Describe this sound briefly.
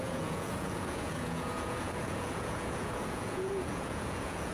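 An owl hooting.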